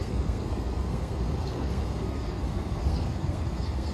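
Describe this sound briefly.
Outdoor ambience.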